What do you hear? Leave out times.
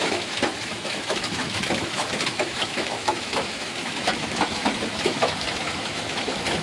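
Hail and heavy rain pelting pavement and parked cars: a steady dense hiss of rain, shot through with many sharp clicks and ticks of hailstones striking.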